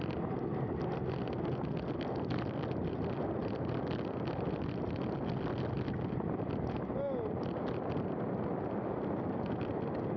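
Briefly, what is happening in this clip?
Steady wind rush buffeting an action camera's microphone on a road bicycle moving at speed.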